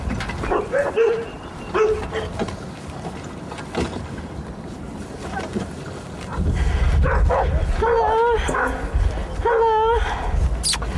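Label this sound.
dog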